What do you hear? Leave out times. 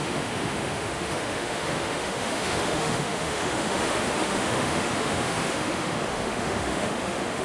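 Sea surf washing over and around shoreline rocks.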